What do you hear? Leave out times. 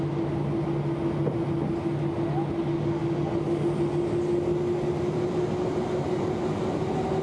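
Airbus jet airliner heard from inside the cabin while taxiing.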